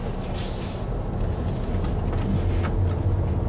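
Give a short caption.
A car driving, heard from inside the cabin: a steady low rumble of road and engine, with a few light knocks.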